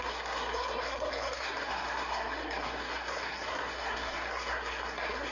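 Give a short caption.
TV courtroom studio audience applauding steadily.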